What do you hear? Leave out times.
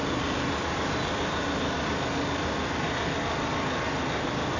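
Steady, loud mechanical din of heavy mining machinery at work: a CAT 7495 electric rope shovel loading a large haul truck with its engine running.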